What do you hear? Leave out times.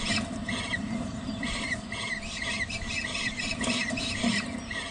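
Downy bird-of-prey chicks in a nest box giving rapid, continuous high squealing begging calls while an adult feeds them.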